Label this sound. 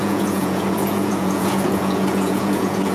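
room hum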